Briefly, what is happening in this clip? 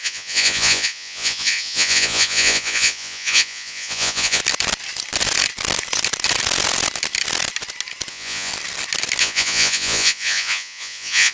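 Steel stove flue pipe being twisted and worked in its collar on top of a log burner, grating and clicking as the hardened fire-cement seal in the joint breaks up. It comes as a dense run of rapid clicks and scraping in stop-start spurts.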